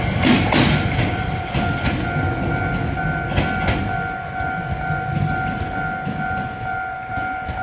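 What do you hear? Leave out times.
Iyotetsu electric train passing close by: a rumble that builds and fades, with several sharp clacks of the wheels over rail joints as the cars go past. A whine falls in pitch as the train passes. A level-crossing bell rings steadily throughout.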